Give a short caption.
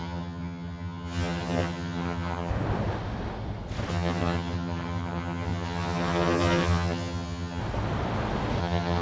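Small waves breaking and washing up a sandy beach.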